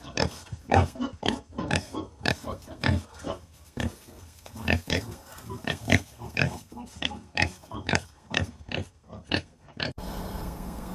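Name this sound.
wild boar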